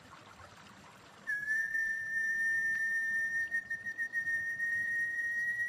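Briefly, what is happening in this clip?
Snakehead-fish lure whistle call: four long, steady high whistles, the first two ending in a falling slide and the third opening with a quick warble, over a soft trickling of water.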